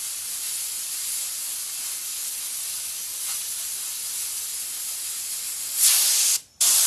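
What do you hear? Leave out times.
Airbrush spraying paint.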